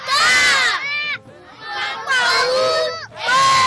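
Many children's voices reciting together in loud unison, shouting out words in bursts about a second long with short gaps between.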